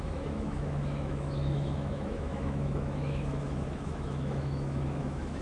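Steady low electric hum of a train at the station, its tones dropping out and coming back, with faint bird chirps above it.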